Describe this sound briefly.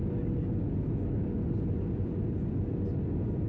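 Cabin noise inside an Airbus A320 on approach: a steady low rumble of the engines and rushing air, with a faint steady hum running through it.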